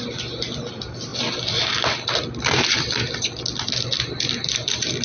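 Crinkling and crackling of a Pokémon card pack's wrapper being worked open by hand, picking up after about a second and a half.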